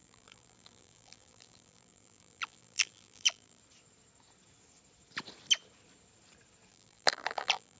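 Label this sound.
monkey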